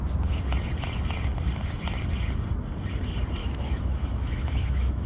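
Wind rumbling steadily on the microphone, over the faint whirr and light clicks of a spinning reel (Shimano Sienna 2500) being cranked to bring in a hooked fish.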